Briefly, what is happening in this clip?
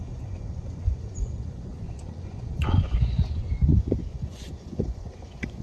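Low wind rumble on the microphone.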